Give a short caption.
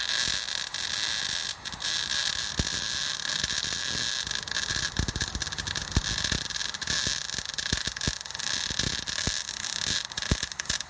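Wire-feed welder arc crackling and hissing as it lays a bead on a steel bracket.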